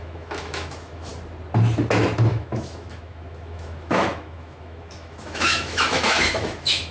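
Hard plastic machine parts being handled and set down on a wooden workbench: three quick knocks about one and a half seconds in, a single sharp click a couple of seconds later, then a burst of clattering around six seconds, over a steady low hum.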